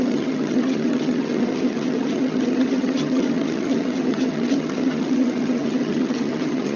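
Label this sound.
paintbrush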